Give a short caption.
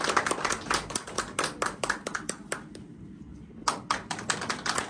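People clapping their hands in quick, irregular claps.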